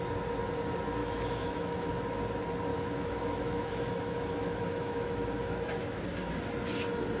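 Steady running noise of an MTA Long Island Rail Road M7 electric railcar heard from inside the car's restroom: an even rumble with a constant two-note hum. Two faint clicks come in the last few seconds.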